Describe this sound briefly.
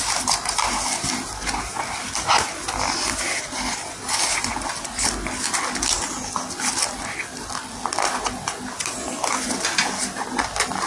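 Origami paper being folded and creased by hand, close to the microphone: an uneven run of soft crinkles and crackles with no steady rhythm.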